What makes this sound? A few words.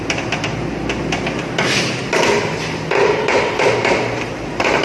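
electrical components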